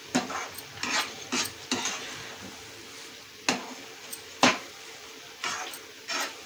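A spoon stirring peas through masala frying in a pan: irregular scrapes and knocks against the pan over a low sizzle, with two sharper knocks about three and a half and four and a half seconds in.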